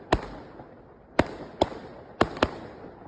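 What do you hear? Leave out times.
A 49-shot firework cake firing.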